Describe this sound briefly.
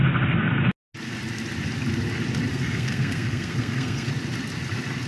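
Heavy rain falling steadily on waterlogged fields: a dense, even hiss flecked with the ticks of single drops.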